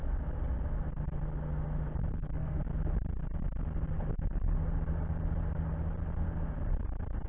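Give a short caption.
Steady road and engine noise heard from inside a car's cabin as it drives along a wet highway in the rain.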